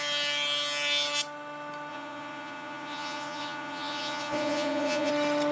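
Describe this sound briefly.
An electric power tool running with a steady motor whine as it works wood. The rasping, grating noise of the tool biting into the wood comes and goes over the top.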